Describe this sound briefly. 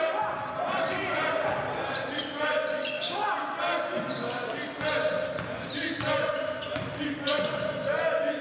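Basketball being dribbled and bounced on a hardwood gym floor, with players' and spectators' voices echoing in a large hall.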